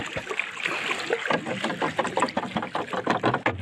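Water lapping and slapping against an outrigger boat's hull, with a quick run of taps through the second half.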